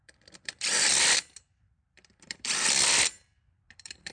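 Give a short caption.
Cordless impact driver with a socket extension running lug nuts onto a golf cart's front wheel hub, in about six short bursts with pauses between them. The first burst is the longest.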